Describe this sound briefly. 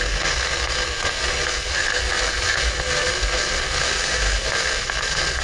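Motorcycle riding at road speed, heard from a camera mounted on the bike: steady wind and road noise with a low rumble. A few sharp clicks break through.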